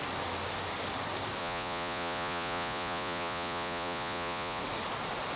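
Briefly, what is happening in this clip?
A steady, even rushing noise with no breaks or distinct events.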